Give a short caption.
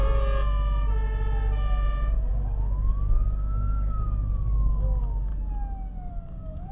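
Fire vehicle siren wailing, slowly rising and falling in pitch, over engine and road rumble inside the cab.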